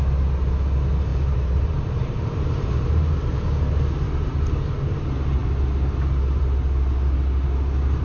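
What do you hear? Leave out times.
Mahindra Thar SUV driving slowly over a muddy, slushy snow track: a steady low engine and road rumble.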